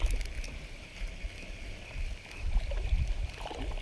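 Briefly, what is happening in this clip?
Wind gusting on the microphone in low, uneven rumbles.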